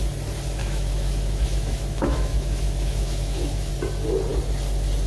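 Wooden spatula stirring shredded cooked chicken through onion masala in a non-stick frying pan, with a few short scrapes against the pan over a steady sizzle of frying.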